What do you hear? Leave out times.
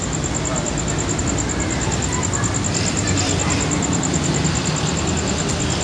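A cricket chirping in a high, fast, even trill over a steady low background rumble.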